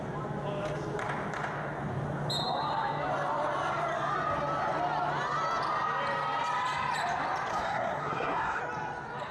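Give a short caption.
Basketball bouncing on a hardwood gym court during play, amid crowd and bench voices.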